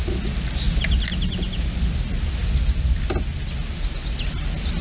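Wind buffeting the microphone as a steady low rumble, with small birds chirping faintly and a few sharp clicks.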